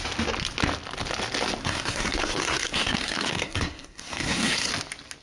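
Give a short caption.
Clear plastic stretch wrap crinkling and crackling irregularly as it is handled and pulled off a new tire.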